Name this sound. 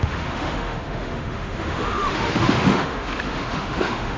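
sea waves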